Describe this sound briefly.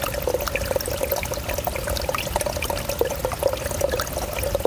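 Small forest stream trickling, a thin fall of water pouring and splashing over stones and wet leaves. It runs steady and even, with a constant note under the splashing.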